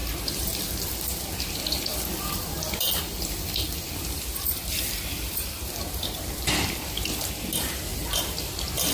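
Battered vegetable pakoras frying in hot oil in a kadhai: a soft sizzle with irregular crackles and pops, and a sharper crack about three seconds in and again near seven seconds.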